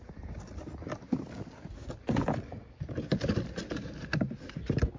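Footsteps walking through snow: uneven steps with a louder knock about two seconds in.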